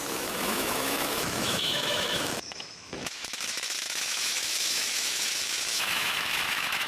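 Ground fireworks: a fountain spraying sparks with a steady hiss and a brief whistle about one and a half seconds in, then, about two and a half seconds in, dense sputtering crackle of many small pops.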